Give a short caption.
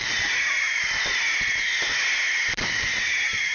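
Aerial fireworks going off in rapid succession. A few sharp bangs with falling whistles come first.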